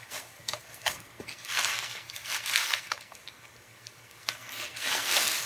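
Packing paper crinkling and rustling as it is pulled out of a cardboard box, in two longer rushes with small clicks and taps between.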